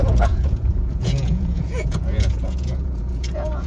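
Cabin noise of a Maruti Suzuki S-Cross. A loud low rumble from the car on the move drops about a second in as it slows to a stop, then settles into a steadier, quieter engine idle.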